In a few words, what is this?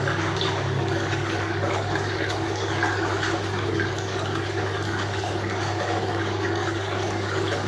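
water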